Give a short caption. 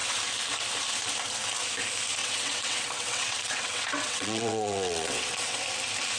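Chicken pieces frying in a wok of hot sesame and vegetable oil with ginger and garlic: a steady sizzle with scattered clicks from stirring.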